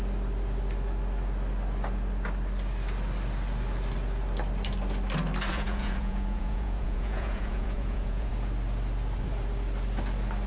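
Fishing boat's engine running steadily with a low, even hum, and a few knocks about halfway through.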